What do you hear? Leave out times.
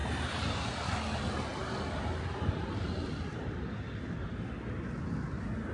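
Road traffic noise, with passing vehicles swelling and fading over a steady hum.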